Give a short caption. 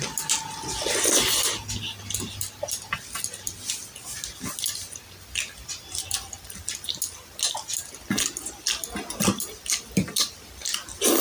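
Eating by hand: fingers mixing rice with dalma on a plate, and chewing, made up of many small clicks and mouth sounds.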